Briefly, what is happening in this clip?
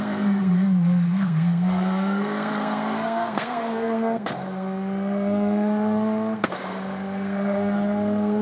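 Renault Clio R3 rally cars' 2.0-litre four-cylinder engines at high revs, several passes cut together.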